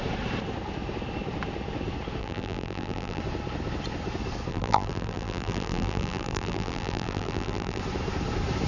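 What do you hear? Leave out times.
Ford F-250's 6.2-litre gasoline V8 idling steadily, with a few light clinks of tools on the plow's hydraulic pump fittings.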